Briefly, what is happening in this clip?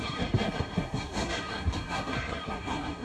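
Steam locomotive working hard as it pulls out with its coaches, with a heavy, irregular exhaust and running noise.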